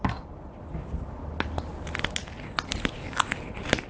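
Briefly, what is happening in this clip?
Sticky, irregular crackles and clicks of thick glitter gel being squeezed from small plastic bottles and pushed around with a plastic stick on a clear plate.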